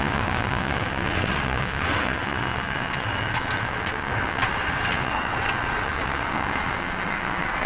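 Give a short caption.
Steady rumble of vehicles.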